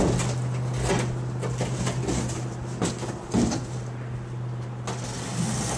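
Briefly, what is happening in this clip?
Large sections of a cut corrugated cardboard box being handled: panels scraping and sliding against each other and the concrete floor, with several knocks and thumps as they are stood up and set down.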